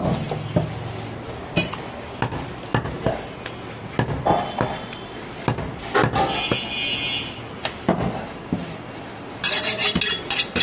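Heavy butcher's cleaver chopping goat meat on a wooden stump block: irregular sharp knocks, then near the end a fast run of strikes with a metallic ring.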